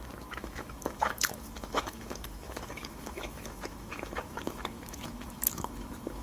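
Person chewing a mouthful of boiled pelmeni with sour cream, close to the microphone: soft, wet mouth clicks and smacks, with a few sharper clicks.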